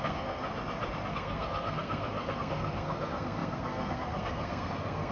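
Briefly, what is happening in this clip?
Steam-hauled special train, led by LNER A4 Pacific 60009 Union of South Africa, running past with a steady rumble and a fine, rapid rhythmic clatter of wheels on the rails.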